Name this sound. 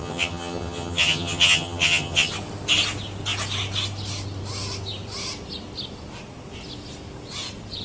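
bird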